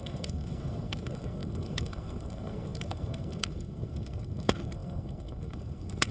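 Wood fire burning in a fireplace: a steady low rush of flames with scattered sharp crackles and pops, a few louder pops in the second half.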